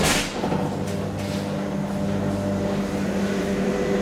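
DEVE hydraulic elevator in motion, heard from inside the car: a short loud burst of noise right at the start, then a steady mechanical hum from the running drive.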